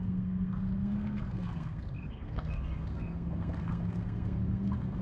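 Water swishing and splashing around legs wading through a shallow creek, with a steady low hum underneath.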